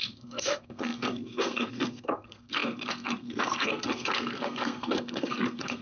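Close-miked chewing of a mouthful of spicy sea snail noodles: a rapid run of short, sharp mouth clicks and smacks, with a short lull about two and a half seconds in.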